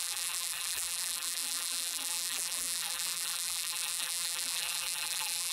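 Steady high-pitched hiss of corona discharge from a high-voltage ion lifter powered up, with a few faint ticks.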